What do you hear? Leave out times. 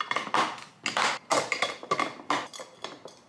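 Glass food-storage containers getting their plastic snap-lock lids: lids pressed on and clip tabs snapped shut, a quick irregular run of clicks and clinks.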